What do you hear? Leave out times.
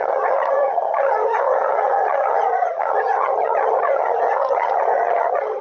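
Several hounds baying and barking without pause at a leopard up a tree, their howling calls overlapping.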